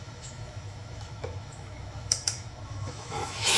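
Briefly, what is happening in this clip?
Nanofoamer V2 handheld milk frother, lithium version, spinning at 4000 rpm in a metal jug of whole milk.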